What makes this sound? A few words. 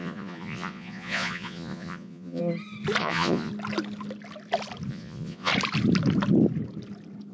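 paddle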